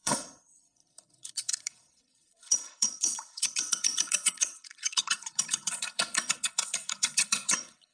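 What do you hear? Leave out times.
A knife slicing silken tofu gives several sharp clinks on a ceramic plate, in small groups.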